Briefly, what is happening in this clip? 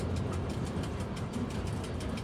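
Train running through a long railway tunnel: a steady, loud rumble of wheels on rail, echoing off the tunnel walls.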